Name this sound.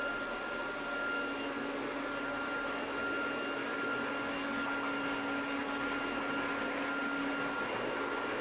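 motor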